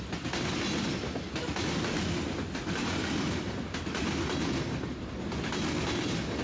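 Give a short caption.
Freight train cars, mostly tank cars, rolling past with a steady heavy rumble.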